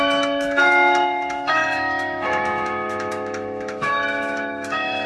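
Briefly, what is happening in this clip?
Church tower clock, dated 1890, striking its quarter-hour chime on the bells.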